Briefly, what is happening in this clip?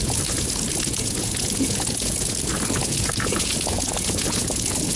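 Underwater reef sound through a hydrophone: a dense, continuous crackle of snapping pistol shrimp, with a few faint short cooing calls, which the recordists trace to a moray eel.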